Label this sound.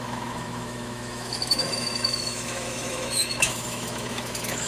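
power tool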